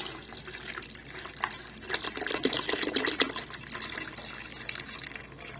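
A litre of milk poured in a steady stream into a metal pot of liquid, splashing and bubbling as it lands. It is louder for a stretch in the middle.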